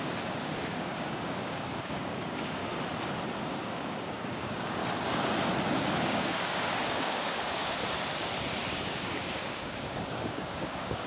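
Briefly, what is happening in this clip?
Ocean surf breaking and foam washing over the shore, a continuous rush that swells louder in several surges as waves come in.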